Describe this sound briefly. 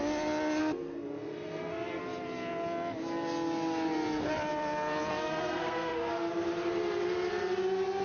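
Racing motorcycle engines at high revs on a circuit, the engine note rising and falling with throttle and gear changes through the corners.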